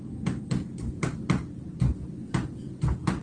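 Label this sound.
tapping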